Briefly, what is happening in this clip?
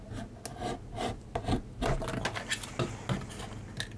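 A knife scraping and cutting along the glued or welded seam of a plastic power-supply case, with many sharp plastic clicks and cracks as the case is worked apart.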